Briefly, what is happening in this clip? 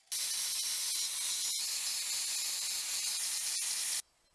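A bicycle chain and freewheel sprocket clicking as they are turned by hand.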